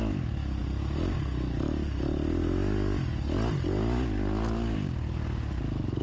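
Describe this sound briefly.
Off-road racing engine under hard use, its revs repeatedly climbing and dropping as the throttle is worked, with short knocks and rattles throughout.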